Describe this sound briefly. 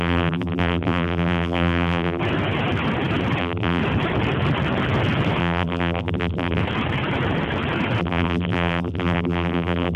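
Steady wind rush over a motorcycle-mounted microphone at road speed, with a 2002 Suzuki TL1000R's V-twin engine running underneath. The sound is even, with no gear changes or revving standing out.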